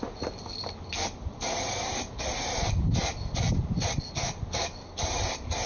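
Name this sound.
spray paint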